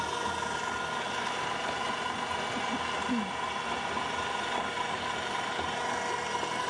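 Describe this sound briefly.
Breville stand mixer's motor whining steadily as its whisk attachment whips solid coconut cream in a steel bowl.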